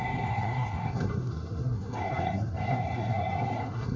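A small tourist train's horn tooting three times, long, short, then long, each toot a steady chord of several tones, over the steady low rumble of the train running.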